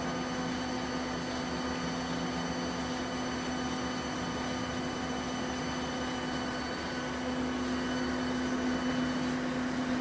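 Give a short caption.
ET Oakes stainless steel slurry mixer running, its 15 hp motor drive turning the mix blades with a steady electric hum and a strong low tone.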